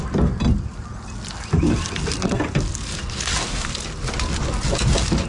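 A hammer knocking a prying tool against the plywood brooder wall, several irregular sharp knocks as he tries to work the nailed joint loose.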